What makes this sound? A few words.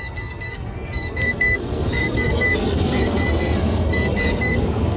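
car warning chime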